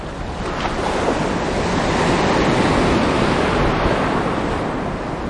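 Rough sea surf: a wave surges in, swelling about half a second in, loudest in the middle and easing off near the end, over a low rumble of wind on the microphone.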